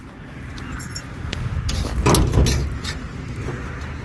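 Metal clicks and a small rattle, then a loud clunk and smaller knocks a little past halfway, as the hood of a 1966 Ford Fairlane is unlatched and raised.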